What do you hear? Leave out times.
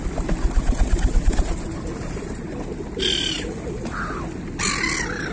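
Rock pigeon close to the microphone, cooing low at times.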